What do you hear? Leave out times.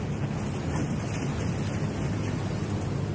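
Steady rushing of a fast-flowing river over rocks.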